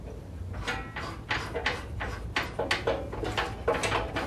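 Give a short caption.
Blade-tension knob of a DeWalt 876 bandsaw being wound down to slacken the blade for a blade change, giving a long run of small clicks.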